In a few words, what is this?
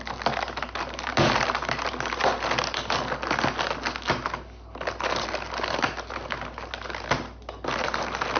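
advent calendar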